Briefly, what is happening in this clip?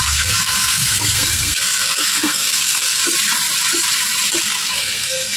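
Fried potato cubes, onion and tomato sizzling in a hot kadhai. A metal slotted spoon stirs them, scraping and knocking against the pan.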